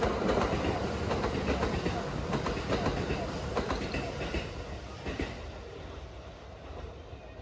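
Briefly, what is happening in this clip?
Kintetsu electric train of two coupled multiple-unit sets (2410 series and 1259 series) passing close by. Its wheels clack over the rail joints amid a steady running rush.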